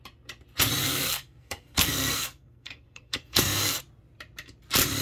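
Power tool spinning a 10 mm socket on a long extension, backing out bolts on a Honda B7TA automatic transmission: four short runs of about half a second each, about a second and a half apart, with small metal clicks between them.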